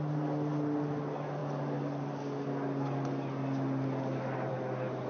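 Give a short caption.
A motor drones steadily, its low hum slowly sinking in pitch.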